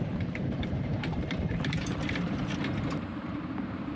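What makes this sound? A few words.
golf cart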